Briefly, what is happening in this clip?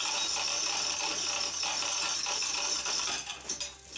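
Hand-operated chain hoist lowering a heavy mower, its chain rattling continuously through the hoist.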